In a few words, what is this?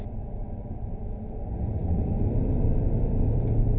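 car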